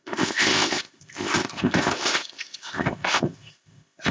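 Plastic wrapping crinkling and crackling on a cardboard box as it is handled and unwrapped, in irregular bursts, over a faint low electrical hum.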